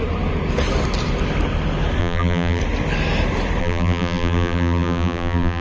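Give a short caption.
Steady low rumble of idling vehicles.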